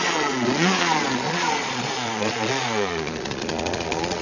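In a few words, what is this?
chainsaw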